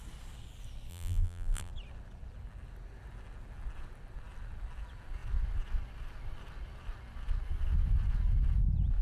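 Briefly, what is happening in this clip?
Footsteps on grass and handling noise from a baitcasting rod and reel, under a steady low rumble.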